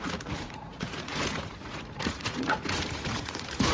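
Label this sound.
plastic bag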